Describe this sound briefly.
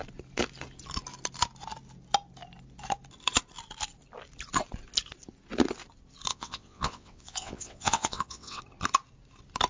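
Close-up biting and chewing of crystal candy.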